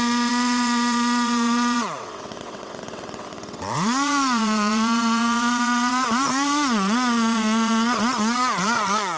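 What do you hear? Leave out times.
Large chainsaw at full throttle cutting into a big tree trunk, its high engine note repeatedly sagging and recovering under load.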